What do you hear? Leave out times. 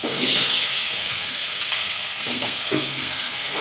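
Potato wedges sizzling in hot mustard oil in a wok.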